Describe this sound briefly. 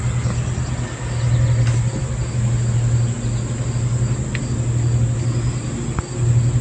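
Crickets chirping in a steady, evenly repeating pattern over a constant high insect drone, with a steady low hum underneath.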